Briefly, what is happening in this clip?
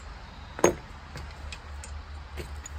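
Light metallic clicking and clinking of a hand tool and hardware as a bolt is tightened through the steel pieces of a Metalcloak compressor-mount bracket.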